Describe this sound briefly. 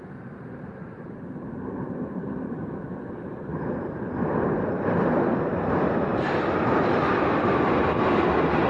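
London Underground Northern line 1995-stock train approaching through the tunnel and running into the platform.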